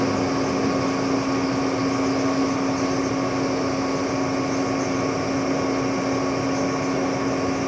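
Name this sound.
lathe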